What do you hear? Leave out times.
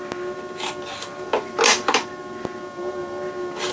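Sharp knocks and clatters of a wooden board and a speed square being handled on a plywood workbench.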